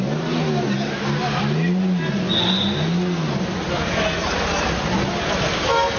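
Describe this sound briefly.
Classic sports-car engines running at low speed in a narrow street.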